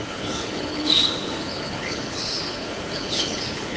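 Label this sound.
bird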